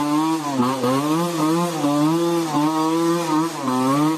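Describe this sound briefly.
Yamaha WR155 dirt bike's single-cylinder four-stroke engine revving hard under load while spinning its rear wheel through mud on a steep climb.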